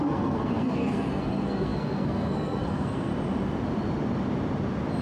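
E6-series Komachi shinkansen moving slowly along the platform track as it closes in to couple, giving a steady running noise with a faint high whine.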